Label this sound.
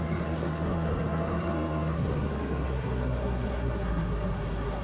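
engine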